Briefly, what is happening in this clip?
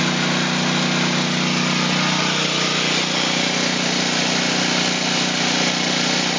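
Generac XG8000E portable generator's engine running steadily at light load, under a third of its rating.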